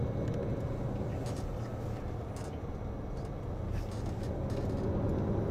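Tour coach driving along, heard from inside the cabin: a steady engine drone and road noise, with a few faint clicks.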